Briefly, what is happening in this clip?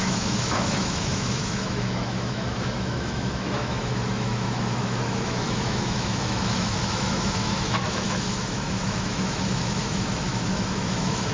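Beef patties sizzling on a flat-top griddle over a steady low hum of commercial kitchen machinery.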